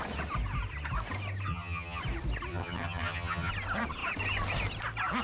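A flock of young Big Red broiler chickens clucking and peeping busily, many short calls overlapping, with one low thump near the end.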